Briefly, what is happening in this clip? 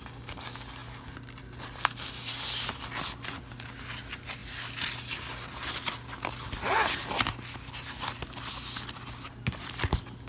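Paper sticker sheets and sticker-book pages rustling, sliding and crinkling as they are sorted by hand, with scattered small taps and clicks, over a faint steady hum.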